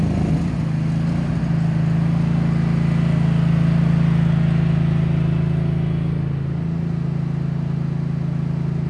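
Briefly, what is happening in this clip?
Toro ProCore 648 walk-behind aerator's engine running steadily as it drives its tines into the turf.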